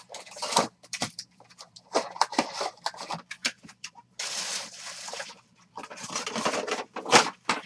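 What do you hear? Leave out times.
Crinkling and tearing as trading-card boxes are unwrapped and opened and foil card packs are ripped open.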